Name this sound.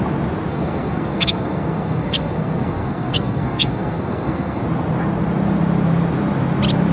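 bulbul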